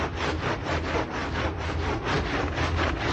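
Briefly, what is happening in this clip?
Stiff hand brush scrubbing a soap-foamed, wet rug.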